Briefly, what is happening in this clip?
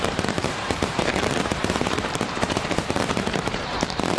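Continuous starmine fireworks barrage: many shells launching and bursting in rapid succession, a dense unbroken run of bangs and crackle, loud throughout.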